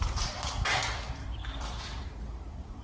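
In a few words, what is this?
footsteps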